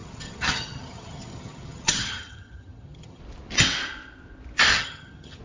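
Four sharp metal-on-metal knocks, the last three louder and each ringing briefly afterwards, as steel parts are struck or knocked together.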